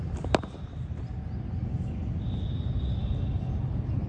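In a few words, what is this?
cricket bat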